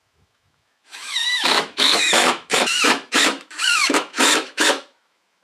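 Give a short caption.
Cordless drill-driver running in a quick series of about seven short trigger bursts, its motor whine rising and falling in pitch, as it drives screws into a gypsum-fibre (Fermacell) wall board.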